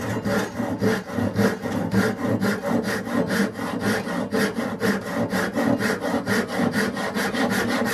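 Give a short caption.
Saw cutting through a walnut chair leg in rapid, even back-and-forth strokes, to break the old leg apart so the stretcher joined into it comes out intact.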